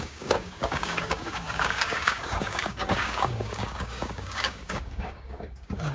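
Irregular scuffing, scraping and clicking as a person squeezes through a narrow crevice in a split conglomerate rock: clothing, shoes and a handheld phone rubbing and knocking against the rock walls. A few short low grunts are mixed in.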